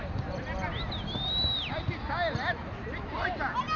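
Shouting from players and spectators at a youth football match, with a single shrill whistle about a second in that holds for nearly a second.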